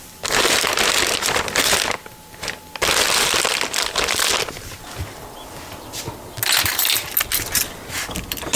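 Clear plastic wrapping crinkling in two long bursts, then a bunch of keys jingling in short bursts, with a door handle being worked near the end.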